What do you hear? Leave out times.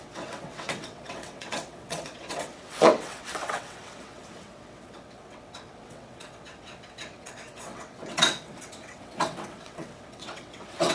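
Irregular metal clicks and light knocks as a thermal copier's reflector and bulb assembly is handled and seated back into the frame rails by hand.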